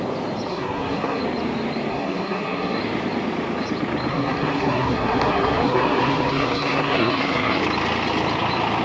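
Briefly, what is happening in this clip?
Outdoor street noise.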